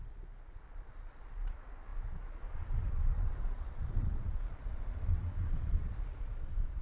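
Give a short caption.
Wind buffeting an exposed handheld recorder's microphone.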